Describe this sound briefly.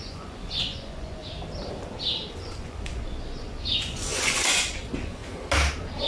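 Thin heat-shrink plastic film rustling and crinkling as a sheet is handled, measured and cut with a blade, with a few sharp clicks and taps along the way.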